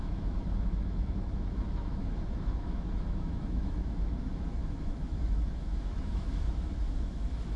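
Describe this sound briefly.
Truck driving on a dirt road, heard from inside the cab: a steady low rumble of engine and tyres.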